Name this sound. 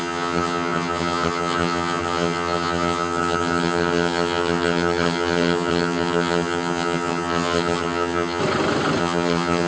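vehicle engine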